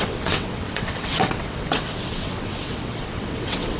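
Oracle cards being handled, with a card drawn from the deck and laid down on the table: four short, sharp clicks of card stock spread over the first two seconds.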